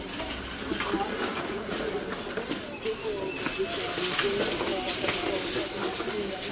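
Indistinct, distant voices of other shoppers over steady background noise, with scattered light knocks.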